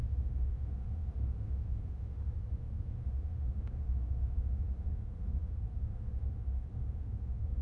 Unnamed Road, Formazza VB, Italy - Hydroelectric Plant Air Conduit Drone
Drone coming from a man-made structure along the steep slope of the mountain, to help ventilation in underground conduits. Recorder sitting in thick grass, the rustling of wind in the grass can be heard, along with some voices coming from the trail below. Recorded with an Olympus LS-14